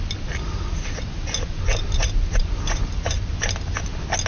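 Irregular small metallic clicks and rattles from a survival-knife shift knob being twisted and handled, with something loose rattling inside it.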